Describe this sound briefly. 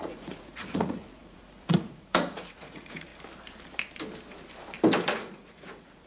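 A door and a leather travel bag being handled: several sharp clicks and knocks.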